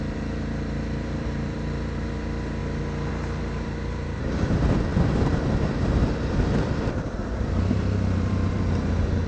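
Yamaha Ténéré 700's parallel-twin engine running steadily while being ridden. About halfway through, wind rush on the helmet microphone joins in and grows louder, and near the end the engine note shifts to a deeper steady hum.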